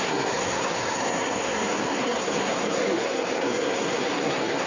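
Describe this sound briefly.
Hoover TurboScrub carpet washer switching on and running steadily while it shampoos a rug, its motor holding one steady tone over the suction noise.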